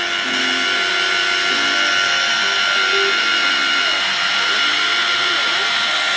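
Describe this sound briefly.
Desktop CNC milling machine running continuously, its spindle turning a small cutter that mills contours into a white plastic sheet, with a steady whine over a high hiss of cutting. Underneath.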